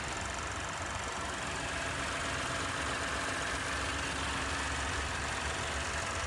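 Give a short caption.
Lexus IS250's 2.5-litre V6 idling steadily.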